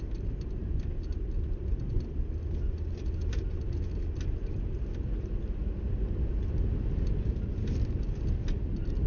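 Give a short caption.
A vehicle driving over a rough dirt track: a steady low rumble of engine and tyres, with scattered small knocks and rattles.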